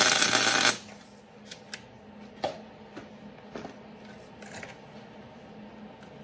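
MIG welder arc crackling in a burst of about a second as a stud is welded into an exhaust flange, then stopping. After it, a steady low hum with a few scattered clicks and taps.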